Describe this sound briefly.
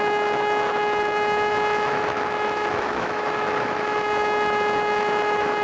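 Stryker F-27B electric flying wing's motor and pusher propeller in flight, heard from the onboard camera: a loud, steady high whine at nearly constant pitch, over a rush of air.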